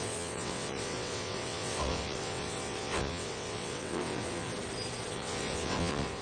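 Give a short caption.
Mori Seiki NH6300DCG II horizontal machining center's automatic tool changer and tool magazine cycling.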